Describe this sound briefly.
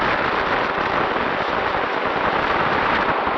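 Wind rushing and crackling over the onboard action-camera microphone of an electric FPV plane in flight, with the faint steady hum of its 2836/1200KV brushless motor and 7x5 propeller underneath.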